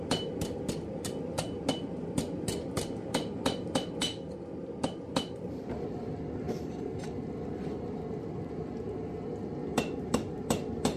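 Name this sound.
hammer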